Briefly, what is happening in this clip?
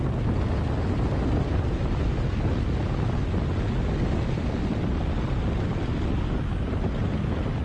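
Car driving along a road: a steady, loud low rumble of wind buffeting the microphone mixed with road and engine noise.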